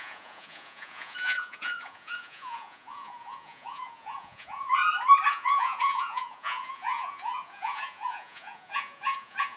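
German Shepherd puppy yipping and whining, a quick run of short high cries that is loudest about five seconds in.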